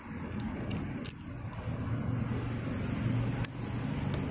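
Steady low engine-like rumble, with a few sharp metallic clicks as a screwdriver presses down a valve spring retainer to seat the valve locks on a Suzuki F6A cylinder head.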